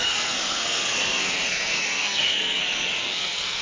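Onboard sound of a 2018 Ferrari Formula 1 car's 1.6-litre turbocharged V6 hybrid engine running steadily over wind noise, with a high whine that sags in pitch and then jumps back up a little past halfway.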